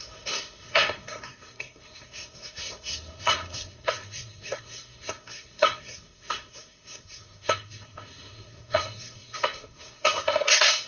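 Irregular light clicks and taps of hands handling small metal and plastic parts and wires on an outboard powerhead. Near the end comes a louder burst of rustling and knocking as a coverall sleeve brushes against the phone.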